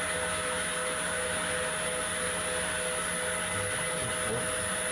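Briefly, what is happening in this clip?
Steady machinery hum of an open-channel flume's water pumps running, several held tones over an even noise, one of them pulsing.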